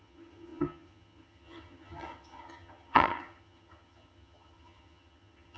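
Small carved wooden stand knocked about and tipped over by two monkeys: a sharp wooden knock about half a second in, then a louder knock with a short rattle a little past halfway, amid smaller bumps.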